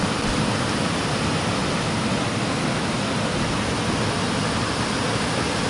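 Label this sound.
waterfall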